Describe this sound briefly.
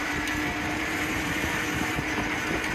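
Bicycle being ridden on a paved path.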